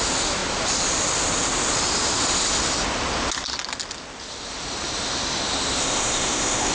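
Aerosol spray-paint can hissing in two long bursts, broken a little over two and a half seconds in by a few sharp clicks.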